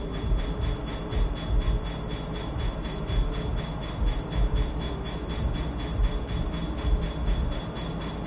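Tattoo removal laser firing in rapid, evenly spaced snaps, about five a second, over the steady rush of a cold-air skin cooling machine.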